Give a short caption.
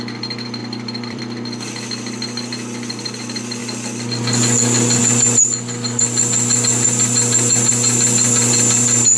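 Craftsman/Atlas 12 x 36 metal lathe running with a rattle from its defective back gear.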